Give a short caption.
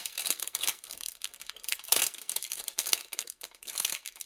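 Clear plastic wrapping crinkling in irregular bursts as it is handled and peeled off a cardboard popcorn-bucket blind box.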